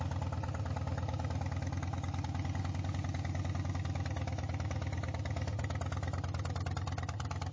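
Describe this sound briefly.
2010 Harley-Davidson Dyna Super Glide's Twin Cam 96 V-twin idling steadily through Rush slip-on mufflers, a low, even rumble.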